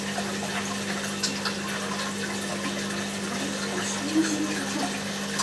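Saltwater aquarium running: a steady low hum with moving water over it and a few faint small ticks.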